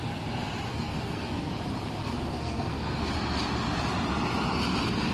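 Road traffic noise from the nearby street, steady and slowly growing louder as a vehicle approaches, with wind rumbling on the microphone.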